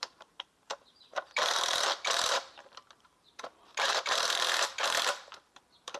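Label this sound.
cordless drill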